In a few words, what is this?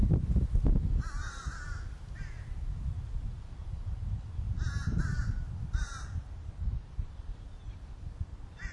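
crow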